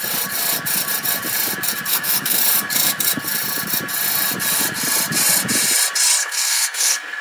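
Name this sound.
wood lathe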